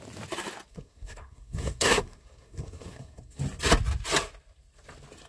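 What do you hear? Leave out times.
Metal shovel digging and scraping through dry, gravelly soil.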